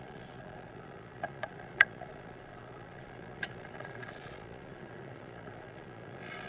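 Metal lathe running, its four-jaw chuck spinning a brass workpiece: a steady mechanical hum. A few sharp metallic clicks come about one to two seconds in, and another near the middle. The sound turns brighter near the end.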